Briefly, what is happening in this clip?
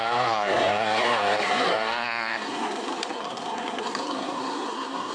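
Two-stroke motocross bike revving hard up a steep sand hill climb, its pitch rising and falling with the throttle.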